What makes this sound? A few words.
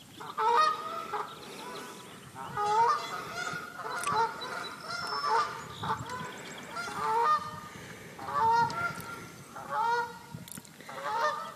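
goose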